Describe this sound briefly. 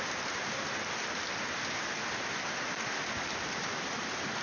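Hailstorm: small hailstones and rain falling steadily, a dense hiss dotted with fine ticks of stones striking.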